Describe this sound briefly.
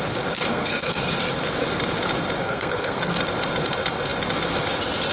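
Norwegian Elkhound sniffing and moving about on frosty grass: faint rustling with a few sharp clicks and short hissy sniffing bursts.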